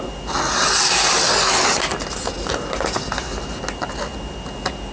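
A sheet of paper being sliced against the freshly sharpened convex edge of a CPR-steel Nessmuk Nordhunter knife. There is a dry hissing slice about half a second in, lasting just over a second, and another near the end, with small paper crackles between. This is a paper-cutting test of the edge's sharpness.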